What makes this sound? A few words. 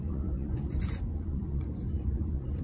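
room tone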